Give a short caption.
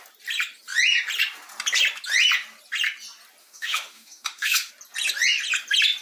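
A small flock of caged budgerigars chirping and chattering, with many short overlapping calls.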